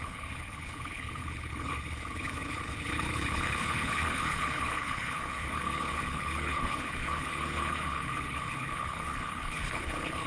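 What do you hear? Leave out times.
Dirt bike engine running under way, its pitch rising and falling with the throttle.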